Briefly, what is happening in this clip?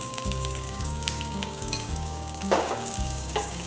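Chopped onions, garlic and dal sizzling in oil in a steel pan, stirred with a wooden spatula that scrapes and knocks against the pan.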